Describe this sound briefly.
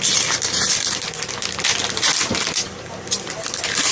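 Foil booster-pack wrapper crinkling and tearing in the hands as a pack of trading cards is opened, in irregular bursts.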